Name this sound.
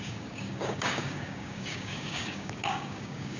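plastic wrapping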